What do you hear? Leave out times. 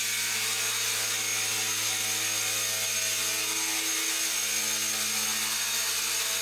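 Align T-Rex 250 electric RC helicopter spooling up.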